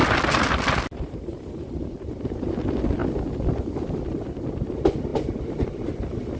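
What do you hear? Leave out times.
Passenger train running at speed, heard from on board: a loud, steady rumble and rush of wheels on rails.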